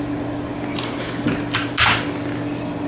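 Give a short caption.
About eight separate key presses on a HyperX Alloy mechanical keyboard with Cherry MX switches, short sharp clacks at uneven gaps.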